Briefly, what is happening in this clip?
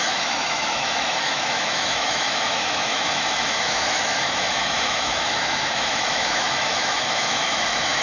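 BaByliss hair dryer running steadily, blowing hot air over wet watercolour paper to dry the paint.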